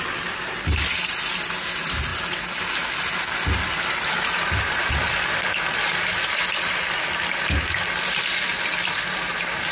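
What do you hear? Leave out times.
Rava-battered cauliflower pieces deep-frying in hot oil in a kadai.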